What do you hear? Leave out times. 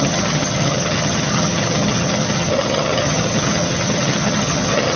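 A 540-cubic-inch supercharged alcohol drag-boat engine running loud and steady while it is being tuned.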